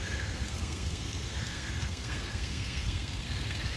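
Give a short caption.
Steady hiss of light rain falling outdoors, over a low, uneven rumble.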